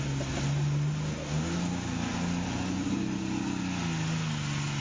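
Off-road trial truck's engine revving hard under load as it pushes through deep mud. The pitch climbs about two seconds in, holds, and drops back near the end.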